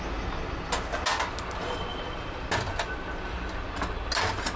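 A handful of sharp clacks from a portable butane gas stove being handled as its canister compartment cover is shut, the loudest about one and four seconds in, over a steady low background rumble.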